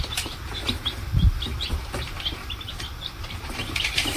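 Baby chicks peeping: short, high cheeps scattered throughout, busier near the end. A soft low thump comes about one and a half seconds in.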